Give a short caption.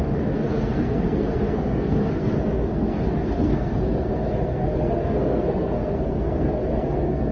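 Interior running noise of a SEPTA Market-Frankford Line Kawasaki M-4 elevated-subway car: a steady rumble of wheels on rail and traction motors.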